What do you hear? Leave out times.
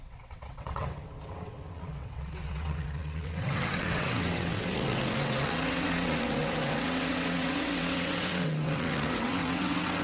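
Jeep CJ-style 4x4's engine revving up and down under load as it climbs a muddy slope, wheels spinning and throwing mud.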